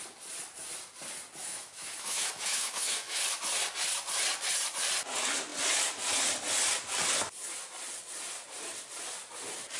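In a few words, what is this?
sanding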